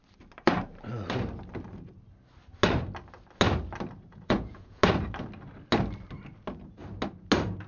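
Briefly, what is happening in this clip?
Hammer blows driving a hand-forged iron door-ring fitting into a wooden door frame: a series of sharp, irregularly spaced strikes.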